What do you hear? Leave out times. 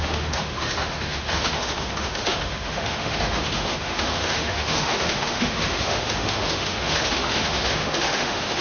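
Summer rain falling steadily on garden foliage, a dense patter of individual drops over an even hiss.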